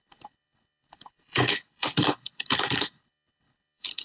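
Computer keyboard key presses and clicks: a few faint ticks in the first second or so, then a quick run of louder keystrokes from about one and a half seconds in until about three seconds.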